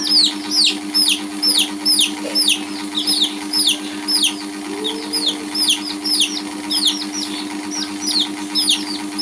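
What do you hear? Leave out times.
Several baby chicks peeping continuously.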